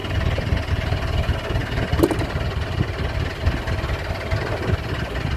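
Fishing boat's engine idling: a steady low rumble with a faint hum, and a light knock a little over one and a half seconds in.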